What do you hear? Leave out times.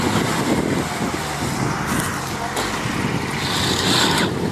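Nissan Patrol off-road truck's engine running and revving in short rises and falls as it climbs a steep slope on a winch line.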